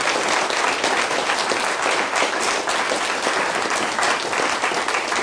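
Audience applauding: steady, dense clapping from a large seated crowd, in thanks at the end of a talk.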